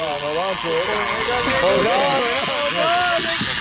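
Big-game fishing reel's drag running with a steady, high hiss as a hooked shark strips line off the spool, with excited voices shouting over it.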